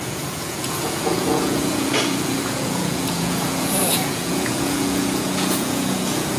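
Low, steady engine hum that grows louder about a second in and holds, with a few faint clicks.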